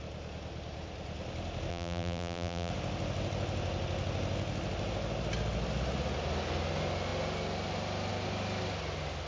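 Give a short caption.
Air-cooled VW flat-four engine with twin carburettors running through a stainless steel extreme-lowered Bug sport muffler.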